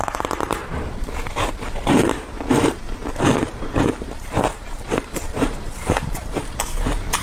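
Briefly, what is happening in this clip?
Refrozen shaved ice being bitten and chewed close to a lapel microphone: a continuous run of sharp crunches and crackles.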